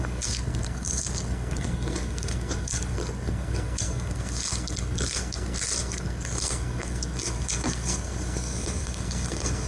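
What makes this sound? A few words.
chewing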